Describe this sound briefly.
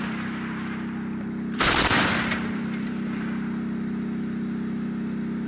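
Close automatic gunfire.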